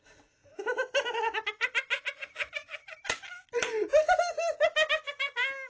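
A person laughing hard in a long run of rapid, high-pitched ha-ha bursts, starting about half a second in. There is a brief break near the middle, marked by a sharp click, before the laughing picks up again.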